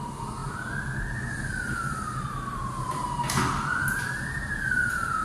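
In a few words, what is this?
siren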